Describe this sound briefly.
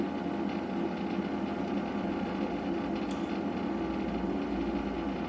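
A steady, even droning hum made of several held tones, like a running motor.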